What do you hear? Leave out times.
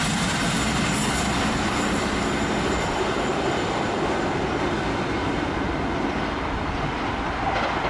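A train passing.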